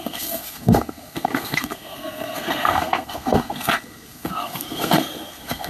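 A paperback picture book being handled and its pages turned: scattered rustles and soft clicks, with one sharp knock about half a second in.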